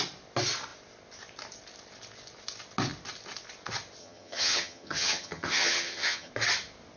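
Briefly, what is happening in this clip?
Metal filling knife scraping and tapping on a mixing board, working powder filler and water into a paste.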